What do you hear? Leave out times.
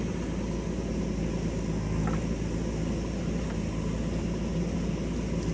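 JCB 3DX backhoe loader's diesel engine running steadily under load while the backhoe arm digs, with a few short clicks and cracks as the bucket works through soil and roots.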